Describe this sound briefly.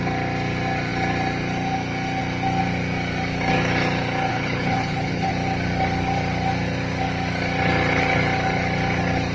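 A small motorboat's engine running at a steady speed over a constant hiss. The sound fades and drops out briefly.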